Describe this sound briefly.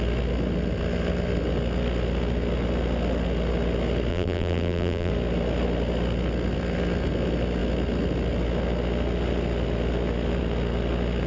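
Paramotor engine and propeller running steadily.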